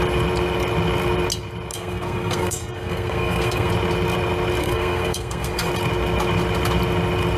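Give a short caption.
Monarch engine lathe running under load as a carbide tool takes a dry turning pass on a 1018 steel sleeve: a steady machine hum with several constant whine tones and scattered faint ticks.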